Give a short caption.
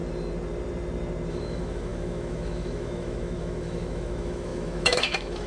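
Steady low machine hum of kitchen equipment. Batter is being spooned into ceramic ramekins.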